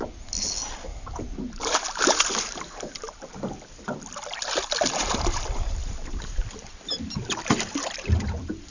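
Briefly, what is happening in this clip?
Lake water splashing and lapping at the side of a small boat as a walleye is brought in and lifted out by hand, with irregular low knocks and thumps.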